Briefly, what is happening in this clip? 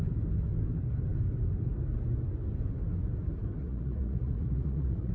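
Steady road and engine rumble of a car driving along, heard from inside the cabin.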